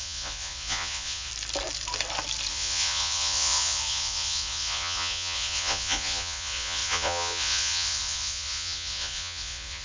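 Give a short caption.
Pieces of fish frying in oil in a frying pan, a steady sizzling hiss, with a few sharp clicks and knocks of a utensil against the pan as the pieces are moved.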